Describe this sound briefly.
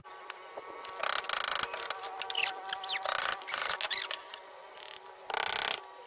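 Claw hammers tapping small nails into thin plywood birdhouse pieces: three loud bursts of quick blows.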